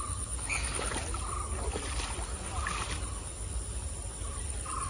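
Muddy water sloshing and splashing as people wade and scoop fish in a half-drained pond, with a few splashes in the first three seconds, over a steady high-pitched insect buzz.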